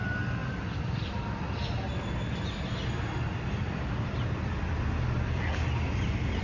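Outdoor ambience: a steady low rumble of distant traffic, with a few faint bird chirps.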